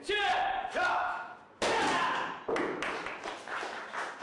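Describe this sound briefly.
Taekwondo board-breaking demonstration: a shout.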